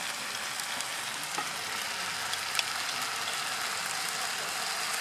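Kaiserschmarrn and runny cherry jam sizzling in a hot pan with a steady hiss, and a few light clicks of a spoon against the jar and pan as the jam is spooned on.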